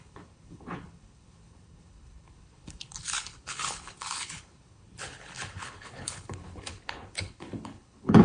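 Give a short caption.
Hands handling slime-making materials over a glass dish: scattered soft crinkles, rustles and taps.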